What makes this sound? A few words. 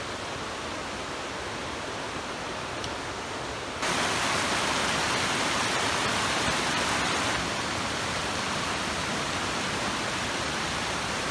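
stream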